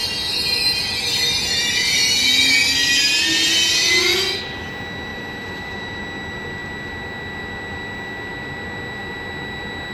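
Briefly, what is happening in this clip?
Intercity train's brakes squealing in many wavering high tones as it slows.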